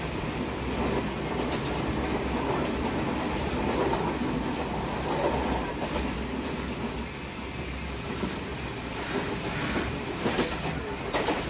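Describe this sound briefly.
Passenger train running along the rails, heard from inside the carriage: a steady low rumble of wheels and running gear, with irregular clicks and knocks from the wheels on the track.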